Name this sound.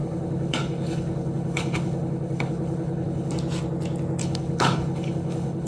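bowl and spoon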